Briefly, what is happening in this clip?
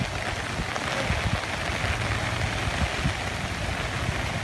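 Steady rain falling and pattering on umbrellas.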